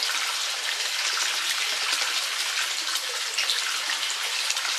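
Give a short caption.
Steady rush of flowing water, with a bird chirping briefly a couple of times.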